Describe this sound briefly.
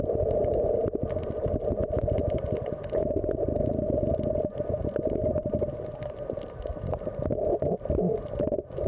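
Muffled underwater sound picked up by a submerged camera.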